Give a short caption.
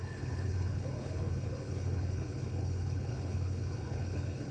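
Diesel-electric locomotive idling with a steady low rumble.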